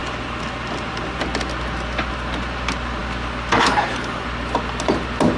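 Small clicks and taps of a screwdriver and pliers working on DIN-rail terminal blocks and fuse holders, mostly near silence. A short clatter comes about four seconds in, followed by a few sharp clicks.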